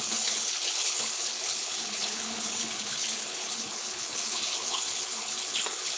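Breaded pork-and-cabbage rolls sizzling steadily as they shallow-fry in hot oil in a stainless steel pan, with a few light clicks of metal tongs against the pan as the rolls are turned.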